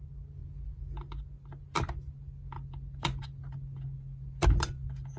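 Light clicks and taps of a screwdriver nudging wires into the slots of a chainsaw's housing, with three sharper clicks among them, over a faint steady hum.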